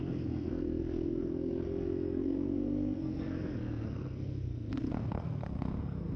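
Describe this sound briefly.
Yamaha Raptor 700 quad's single-cylinder four-stroke engine running as it is ridden, its pitch rising and falling with the throttle.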